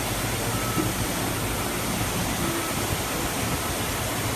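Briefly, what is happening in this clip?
Steady hum and hiss of a factory hall, with a constant low hum and a faint high tone that comes and goes.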